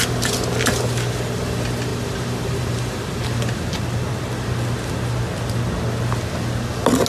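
A steady low mechanical hum with a few faint clicks. About seven seconds in, a short louder burst of rustling clicks as a hand works among the potted succulents and soil.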